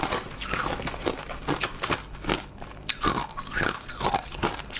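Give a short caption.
Close-up crunching and chewing of shaved ice: many small, irregular crunches in quick succession.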